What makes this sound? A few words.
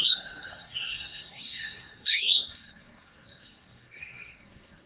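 canary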